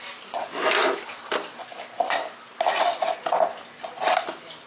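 Kitchen things handled on a countertop, a plastic milk jug and measuring cup among them: about six short knocks and clatters spread over a few seconds.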